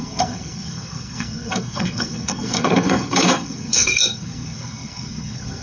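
Hand tools clinking and knocking against metal pipework and panels inside an air conditioner's outdoor unit: a sharp click at the start, scattered taps, then a cluster of louder clanks with a brief metallic ring about three to four seconds in.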